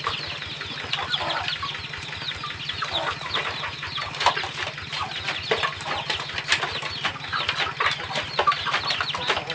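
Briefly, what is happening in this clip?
A flock of young chickens clucking and giving many short falling peeps while they feed, with frequent small clicks and taps of pecking.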